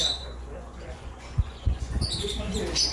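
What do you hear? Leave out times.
Caged small parrots, cockatiels and ringneck parakeets, chirping in short high calls.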